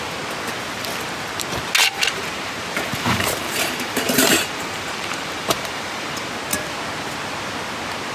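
Handling of a propane-canister camp stove and cookware: two sharp knocks close together about one and a half seconds in, then a stretch of scraping and rustling, and two single light clicks later on.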